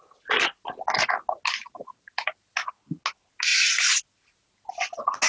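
Scattered clicks, taps and light scrapes of things handled on a tabletop as a glass fishbowl is moved into place, with one brief hiss about three and a half seconds in.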